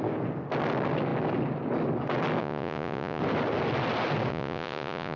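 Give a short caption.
Depth charges exploding underwater.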